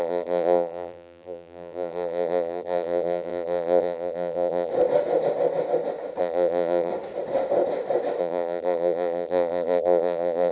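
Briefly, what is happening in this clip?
Handsaw cutting into a wooden board with steady back-and-forth strokes.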